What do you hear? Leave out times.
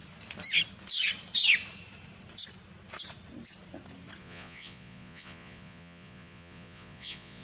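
A young macaque giving about ten short, shrill, high-pitched squeals, each falling in pitch, several of them in quick pairs.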